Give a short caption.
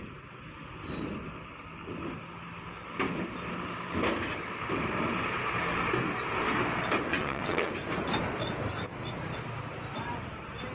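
Trucks and motorcycles driving off a ferry onto its steel-grated loading ramp, their engines running continuously, with horn toots among the traffic.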